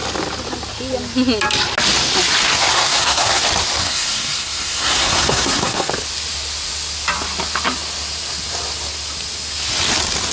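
Hot oil sizzling and crackling in a large wok as food deep-fries; the crackle is densest in the first half and thins out later.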